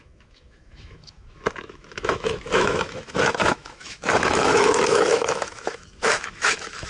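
A clay bowl scraping against a wooden post while gritty wet cement mortar is packed into it with a stick: irregular scraping and crunching with sharp clicks. It starts about a second in and is loudest around four to five seconds in.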